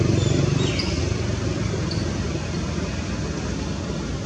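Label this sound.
vehicle engine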